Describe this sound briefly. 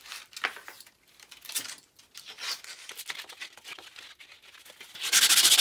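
Woodworking on a wooden wheelbarrow handle: short, irregular hand-tool strokes on wood.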